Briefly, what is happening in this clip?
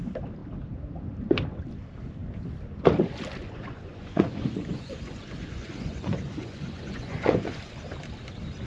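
Small boat on open water.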